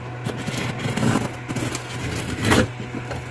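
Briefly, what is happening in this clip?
A cardboard shipping box being cut and opened with a knife: scraping and rustling of the blade and cardboard flaps.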